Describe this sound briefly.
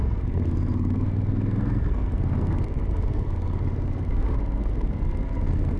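Suzuki V-Strom 1050's V-twin engine running as the motorcycle rides along at road speed, under a steady rush of wind and road noise.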